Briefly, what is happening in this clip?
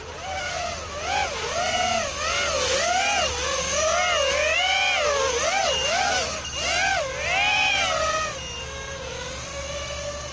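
Brushless motors of an Eachine 180mm tilt-rotor multirotor, run on a 4S LiPo, screaming in flight, the whine swooping up and down in pitch with each throttle punch.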